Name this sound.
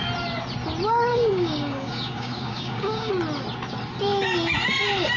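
child voice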